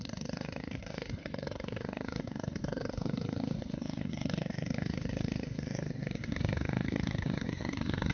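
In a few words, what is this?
engine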